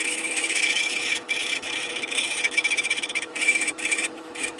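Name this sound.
rotary tool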